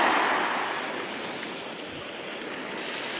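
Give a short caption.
Surf breaking and washing up a pebble beach.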